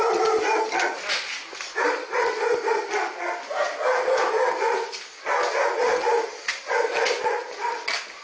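A dog whining and howling in a string of drawn-out, pitched cries, each a second or so long with short breaks between.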